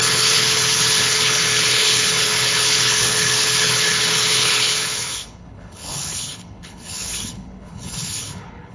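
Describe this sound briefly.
An electric drill spinning an abrasive disc.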